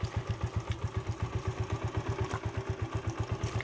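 Single-cylinder Jialing 125 motorcycle engine idling steadily with an even beat while water is splashed over it; it keeps running wet.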